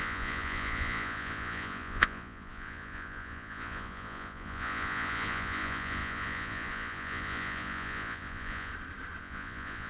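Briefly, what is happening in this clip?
Wind and road noise picked up by a camera on a moving bicycle: a steady hiss over a low rumble.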